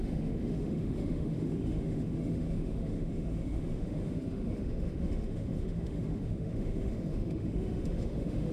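Semi truck's diesel engine and road noise heard inside the cab while driving: a steady low drone.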